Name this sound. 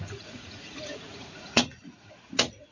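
vehicle horn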